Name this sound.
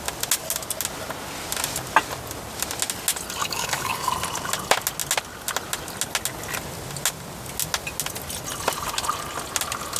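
campfire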